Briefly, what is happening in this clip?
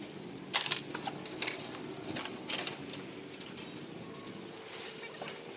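Steel rebar stirrups and tie wire clinking and tapping against ribbed reinforcing bars as they are set and tied by hand: irregular light metallic clinks.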